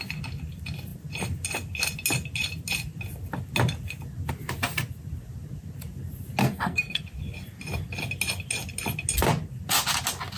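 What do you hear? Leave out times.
Small steel parts clinking on a steel workbench: studs and nuts picked up and rattled, studs threaded by hand into a steel turbo flange plate, with runs of quick ringing ticks and several sharper knocks as parts are set down.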